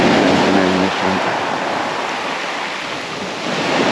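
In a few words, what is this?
waves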